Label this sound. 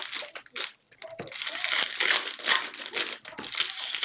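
pack wrapper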